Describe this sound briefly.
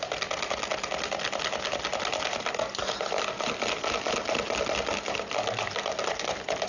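Wire hand whisk beating pastry cream into warm melted gelatin in a plastic bowl: a rapid, steady clatter of the wires striking and scraping the bowl.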